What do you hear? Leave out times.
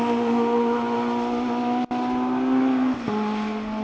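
A hill-climb race car's engine at high revs under hard acceleration through a tight bend, holding a steady, high engine note that climbs slightly.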